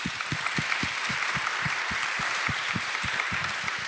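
Audience applauding steadily, with one person's hand claps close to the microphone standing out, about four a second.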